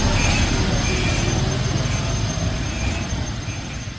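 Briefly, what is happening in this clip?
Honda Mobilio pulling away and driving off: a steady engine and tyre noise that grows gradually fainter as the car recedes.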